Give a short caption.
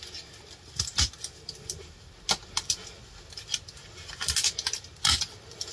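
Irregular sharp clicks and snaps of hand tools working the copper winding off a small scrap transformer.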